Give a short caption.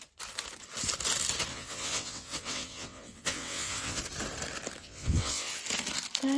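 Tissue paper crinkling and rustling as a sticker seal is peeled off it and the wrapping is folded open, with many small crackles and two soft low thumps.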